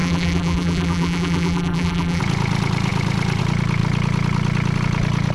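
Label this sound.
diesel engine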